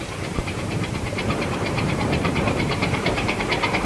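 A rhythmic mechanical chugging at about six beats a second that fades in about a second in, over a low rumble.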